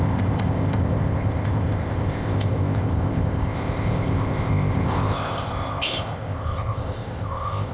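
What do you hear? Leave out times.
Tractor-trailer truck on the move: a steady engine note under road noise, with three short rushes of noise over it.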